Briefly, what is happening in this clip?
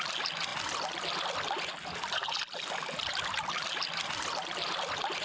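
Small waves lapping and splashing over rocks at the water's edge, close to the microphone, a steady run of splashes and trickles.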